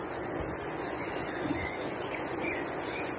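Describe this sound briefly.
Steady rush of flowing water from the waterfall and its stream, with a few soft thuds of footsteps on the dirt track.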